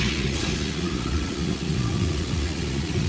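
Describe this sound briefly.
Steady low mechanical hum and rumble, like a running engine or machine in the background, with a few brief soft swishes over it.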